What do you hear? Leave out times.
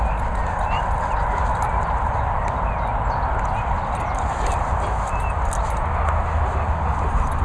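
Outdoor ambience in a grassy field: a steady hiss and low rumble of wind and handling on a handheld phone microphone, with scattered faint bird chirps.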